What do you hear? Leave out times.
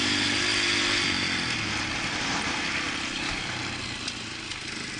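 Yamaha TTR125's small single-cylinder four-stroke engine running under way on a dirt trail, its pitch rising and falling again and again as the throttle opens and closes, over a steady hiss.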